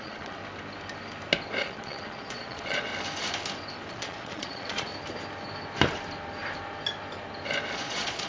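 Common snapping turtles clawing and scraping at the glass of their tank, with two sharp knocks as a shell or claw strikes the pane, over a steady background hum.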